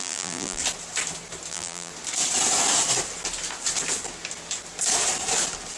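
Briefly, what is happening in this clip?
Cardboard shipping box being opened by hand: scattered rustles, scrapes and crackles of cardboard and packing.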